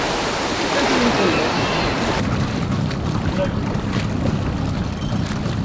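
Surf and wind noise on open sea, with faint voices. About two seconds in it changes suddenly to the steady low running of a small boat's motor with water washing against the hull.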